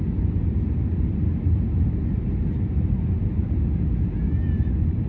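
Steady low rumble of an Airbus A340 cabin on approach: engine and airflow noise heard from inside the passenger cabin.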